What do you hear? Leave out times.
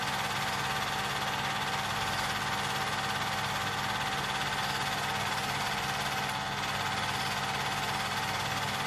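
Film projector running steadily: a constant motor hum and mechanical whir with no change in pace.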